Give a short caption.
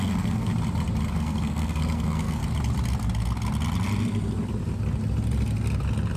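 Off-road race prerunner truck's stock 4.0-litre engine running at a low, steady idle.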